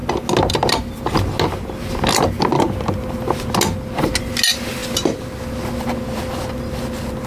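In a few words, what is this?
pliers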